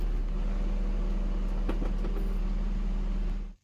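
Steady, loud low drone of a diesel-pusher motorhome's machinery running, with no change in pitch; it cuts off abruptly near the end.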